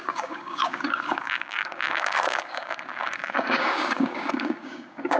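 Close-miked chewing of a mouthful of McDonald's burger: moist crunching mouth noises with many scattered sharp clicks.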